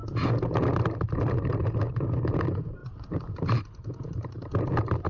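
Paintball markers popping in quick irregular strings and paintballs smacking the inflatable bunkers, over a loud low rumble.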